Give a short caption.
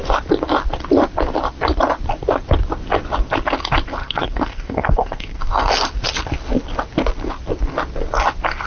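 Close-miked crunchy bites and chewing of fried sweet-rice doughnuts: quick runs of crackles.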